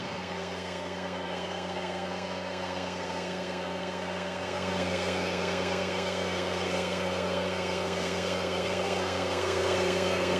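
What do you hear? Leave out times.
Challenger MT765B rubber-tracked tractor's diesel engine running steadily under load while pulling an eight-furrow semi-mounted Gregoire Besson plough.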